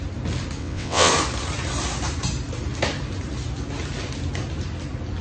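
Black florist wrapping around a large rose bouquet rustling and crinkling as it is pulled and handled, in short bursts, the loudest about a second in, over a steady low hum.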